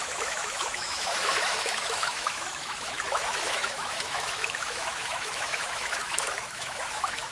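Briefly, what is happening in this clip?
Steady running, trickling water, a continuous rushing with fine crackles.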